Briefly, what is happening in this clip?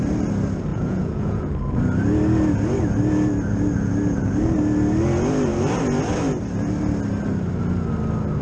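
Two-seat dirt late-model race car's engine heard from inside the cockpit under hard running.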